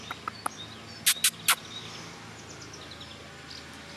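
Outdoor garden ambience: faint bird chirps over a steady low hum, with three sharp clicks close together about one and a half seconds in.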